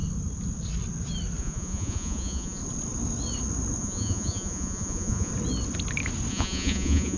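A steady, high insect drone with a small bird giving short, repeated chirps about every half-second to second. A low rumble runs underneath and grows louder near the end.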